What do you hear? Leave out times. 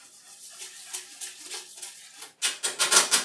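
A bristle paintbrush being worked: faint rubbing for most of the time.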